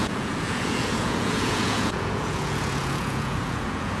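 Road traffic on a multi-lane road: cars and motorcycles passing, a steady rush of tyres and engines.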